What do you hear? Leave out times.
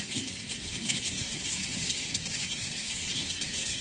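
Small hail and rain pelting an asphalt-shingle roof.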